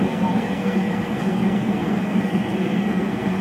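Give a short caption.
Keio 1000-series electric train with a Toyo IGBT-VVVF inverter, heard from inside the car, running between stations with steady wheel and rolling noise.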